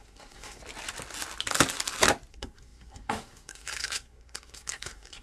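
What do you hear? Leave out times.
Foil wrappers of Topps baseball jumbo card packs crinkling in the hands and tearing as a pack is ripped open, in irregular crackles that come and go.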